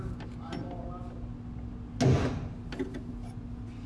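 Hammer blows on a punch held in a metal reservoir bracket's mounting hole: a few light taps and one loud strike about two seconds in, marking the centre of the second hole to be drilled.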